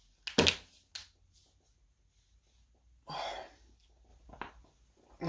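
A man's breathing and movement: a thump about half a second in, a breath out about halfway, and a short voiced sigh falling in pitch near the end.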